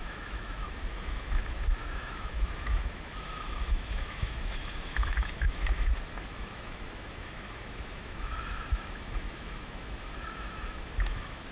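Gusty low rumble of wind and handling on a head-worn camera's microphone, with a cluster of sharp knocks about halfway through and another near the end. Faint short tones recur every second or two above it.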